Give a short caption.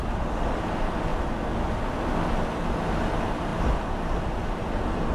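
Steady road noise of a car driving: a continuous rush of tyre and road noise over a low rumble, holding an even level throughout.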